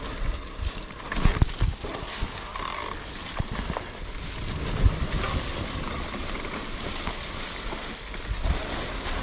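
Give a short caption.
Wind rushing over a GoPro action camera's microphone while riding a bicycle, with gusty low buffeting and occasional knocks from bumps in the ride.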